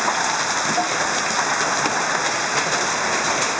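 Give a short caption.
Heavy rain mixed with hail pouring down steadily: a dense, even hiss with scattered small ticks of hailstones striking.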